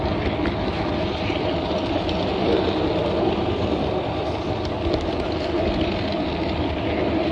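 Scale garden-railway train running along the track, heard from on board: a steady drone of motor and wheels on the rails, with a few faint clicks.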